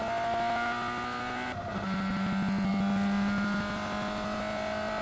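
Hill-climb race car's engine accelerating, heard from inside the cabin: the pitch climbs steadily, breaks briefly with a gear change about one and a half seconds in, then climbs again.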